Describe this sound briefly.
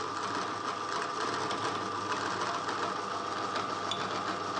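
Bench drill press running and drilling through a small metal plate, a steady motor hum with a constant high whine.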